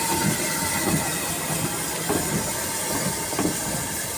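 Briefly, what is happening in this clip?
LMS Ivatt Class 2MT 2-6-2T steam locomotive 41312 starting away.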